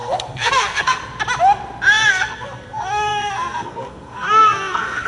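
Infant crying in three short, high wails that rise and fall, just after the baptismal water has been poured over her head.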